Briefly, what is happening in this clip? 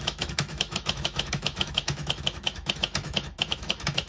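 1971 Royal Custom III manual portable typewriter being typed on at a quick, even pace.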